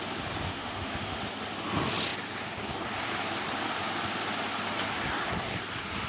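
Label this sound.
background noise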